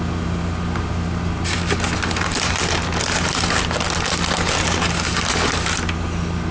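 Crinkling, rustling handling noise right at the microphone as an arm in a sweater sleeve brushes across the device: a dense crackle that starts about one and a half seconds in and stops about a second before the end.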